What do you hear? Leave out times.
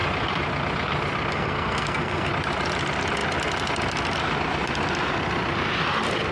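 Diesel engine running steadily at low speed.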